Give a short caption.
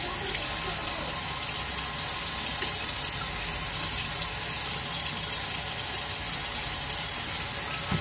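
Kitchen tap running steadily into a sink: an even, unbroken hiss of water.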